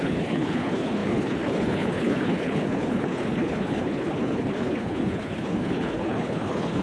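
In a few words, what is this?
wind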